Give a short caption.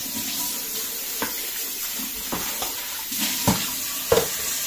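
Kitchen tap running steadily into a sink while vegetables are rinsed under it, with a few short knocks against the sink.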